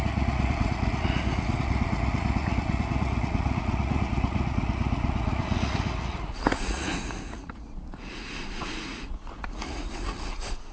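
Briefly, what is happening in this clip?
Harley-Davidson 1200 Sportster's V-twin engine running under way.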